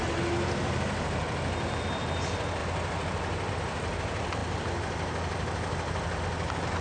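Road traffic: a steady low diesel engine hum and tyre noise from a box truck and cars passing close by.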